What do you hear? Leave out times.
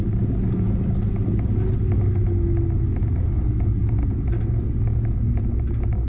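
1965 Chevrolet Chevelle's engine heard from inside the cabin, running loud as the car drives, its pitch rising and falling with the revs.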